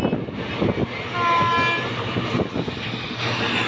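Passenger train running at speed, heard from a carriage window: wheels knocking over rail joints with a steady rush of rolling noise. A short horn blast sounds about one and a half seconds in.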